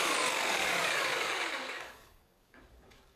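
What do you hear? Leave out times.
Electric jigsaw motor running loudly.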